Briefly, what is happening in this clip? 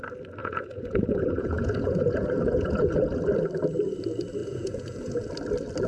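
Scuba divers breathing through their regulators underwater.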